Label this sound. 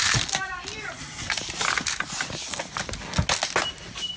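airsoft gun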